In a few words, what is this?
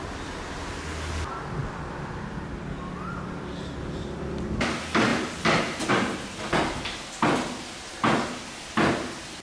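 hammer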